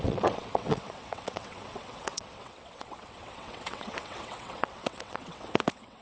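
Steady rain hiss with the splashes and squelches of yellow Hunter rubber wellington boots stepping through a puddle and wet grass. The splashes come thickly in the first second, then more sparsely.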